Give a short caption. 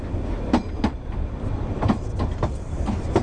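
Narrow-gauge railway carriage running along the track, heard from an open window: a steady rumble of wheels on rails with irregular clicks as the wheels cross rail joints.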